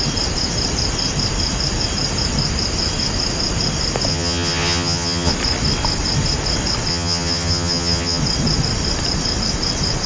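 Crickets chirping in a steady night chorus: a high, fast, evenly pulsed trill at a constant level.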